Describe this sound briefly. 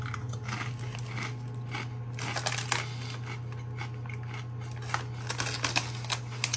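A ridged Herr's potato chip being bitten and chewed: a string of irregular crisp crunches, over a steady low hum.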